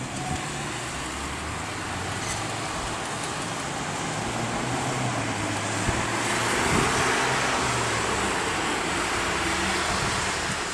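Road traffic: a motor vehicle's engine running with a low, steady hum, and road noise swelling about halfway through before easing off.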